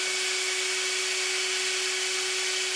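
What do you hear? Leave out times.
A CNC router spindle runs with a steady whine while its bit mills a wooden pattern.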